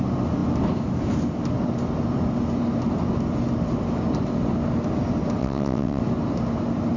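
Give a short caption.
Bus engine and road noise heard from inside the moving bus: a steady drone with a low engine hum running under it.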